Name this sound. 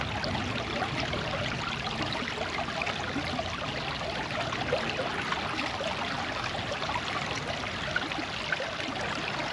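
stream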